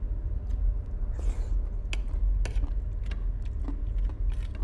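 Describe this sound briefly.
A person chewing mouthfuls of instant noodles close to the microphone.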